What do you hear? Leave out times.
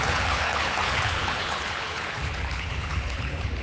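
The ringing tail of a rising chime dies away.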